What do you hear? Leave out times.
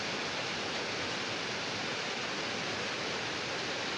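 Floodwater rushing in a torrent down a flight of steps: a loud, steady wash of water noise.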